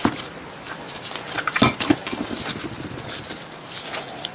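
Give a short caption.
Hand tools and metal parts being handled on a rusty old electric motor housing: scattered sharp metallic clinks and knocks, with two stretches of scraping as the corroded casting is cleaned.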